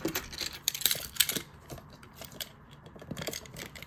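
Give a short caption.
Fingers handling a cardboard trading-card box, a string of light, irregular clicks, taps and rustles.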